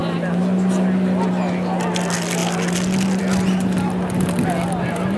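Outboard racing hydroplane engines running at speed in the distance, a steady drone that steps up in pitch about half a second in and again near the end.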